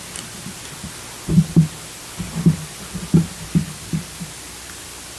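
Handling noise on a handheld microphone: a run of soft, low thumps, about seven of them over three seconds, over quiet room tone.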